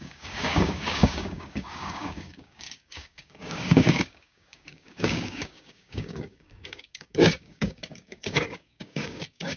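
Box cutter slitting packing tape on a cardboard box, with scraping and rustling of cardboard as the box is handled, in irregular bursts with a few sharp knocks.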